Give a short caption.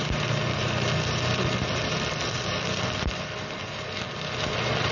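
Stick-welding arc from a 2.6 mm electrode on a small 450-watt Multipro INA 125A IGBT inverter welder.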